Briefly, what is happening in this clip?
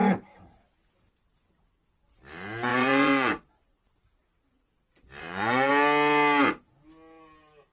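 Cows mooing.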